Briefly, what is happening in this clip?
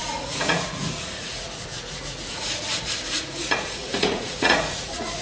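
Paper tissue wiping oil off a hot iron tawa: a quiet, irregular rubbing with a few louder strokes.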